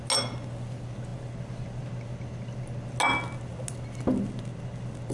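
Glass clinking as a whiskey bottle and small tasting glasses are handled on a wooden table: three sharp, ringing clinks a few seconds apart, with a softer knock between the last two.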